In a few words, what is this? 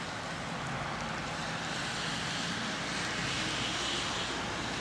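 rain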